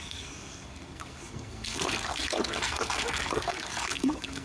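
A baby's feet kicking in swimming-pool water: a quick run of small splashes that starts about two seconds in.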